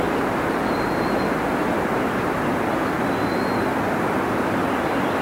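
Steady rush of falling water from a mountain waterfall, with two faint, brief high whistles, about half a second in and again about three and a half seconds in.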